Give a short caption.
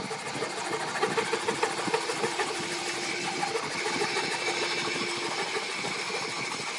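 Hand saw cutting through a stack of clamped wooden boards, a steady run of rasping strokes.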